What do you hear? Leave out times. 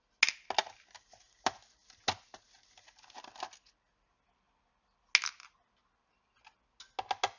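Small steel screws and a screwdriver clicking and clattering against a laptop's plastic bottom cover as the back-cover screws are taken out, with soft handling rustle between. There are about a dozen irregular sharp clicks, some in quick pairs.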